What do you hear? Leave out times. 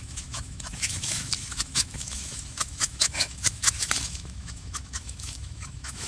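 Small knife and brush cleaning the soil off a freshly cut porcini mushroom: a quick run of short scraping strokes.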